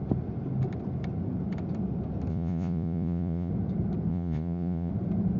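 Coach engine running and road noise heard from inside the passenger cabin as it drives along, a steady low hum with a few light clicks of rattling.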